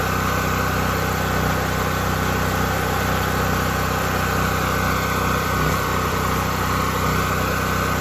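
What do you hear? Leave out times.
Westinghouse WGen5300 portable generator's single-cylinder engine running steadily at a constant speed on its first run.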